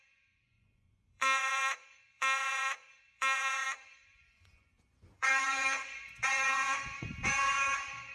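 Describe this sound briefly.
Simplex mechanical fire alarm horn sounding the temporal-three evacuation pattern.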